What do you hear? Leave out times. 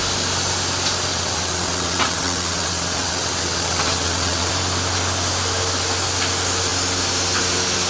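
Steady hissing sizzle of seasoned jerk chicken cooking on the grill, over a low steady hum, with a few faint clicks.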